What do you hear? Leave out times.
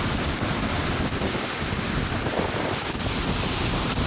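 Wind buffeting the microphone, a loud, steady, fluttering rumble under a constant hiss.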